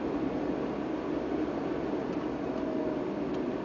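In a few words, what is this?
car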